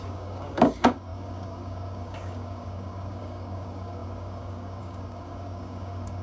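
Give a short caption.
Plastic Lego sections being handled and set down on a hard tabletop.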